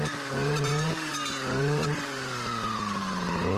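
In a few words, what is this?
clearing saw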